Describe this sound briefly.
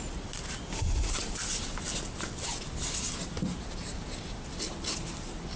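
A sewn-bound paper notebook being bent and slid into its cover by hand: paper and cover rustling and scraping, with many small taps and clicks.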